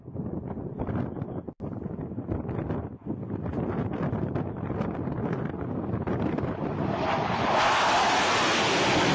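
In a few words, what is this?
jet aircraft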